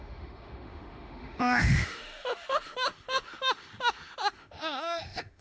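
Wind buffeting a microphone, then, about one and a half seconds in, a man bursts into loud laughter: a rapid run of short pitched bursts, about three a second, that trail off near the end.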